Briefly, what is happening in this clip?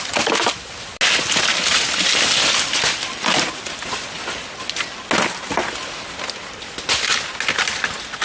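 Dry palm stems and leaves cracking and snapping as they are broken and pulled out by hand, with crackling rustle of dry undergrowth between the irregular sharp snaps.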